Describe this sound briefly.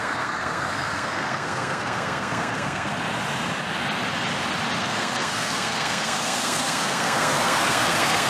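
Soko G-2 Galeb's Rolls-Royce Viper turbojet running as the jet taxis past on grass: a loud, steady jet whine and rush.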